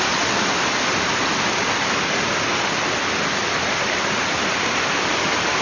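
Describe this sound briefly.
Waterfall pouring, a steady, even rush of falling water heard up close.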